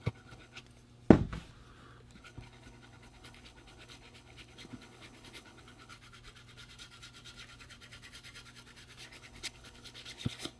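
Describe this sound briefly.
A dull knife edge scraping the coating off a scratch-off card in rapid, fine strokes.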